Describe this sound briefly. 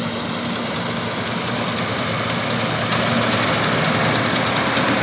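Combine harvester running while it cuts wheat: a steady drone of the engine mixed with the mechanical noise of the turning reel and header.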